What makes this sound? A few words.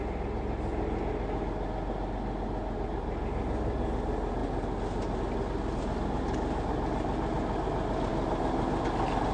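tractor engine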